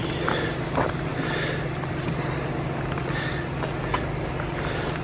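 Crickets and other night insects trilling steadily over a low steady hum, with a few faint ticks.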